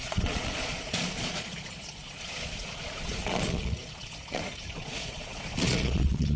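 Muddy water sloshing and splashing as men wade knee-deep in a flooded ditch, with a few short knocks, the loudest about five and a half seconds in.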